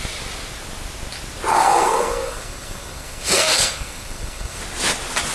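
A man's breathing close to the microphone: a soft breath about one and a half seconds in, then a short, sharp snort through the nose about three and a half seconds in, followed by two faint clicks.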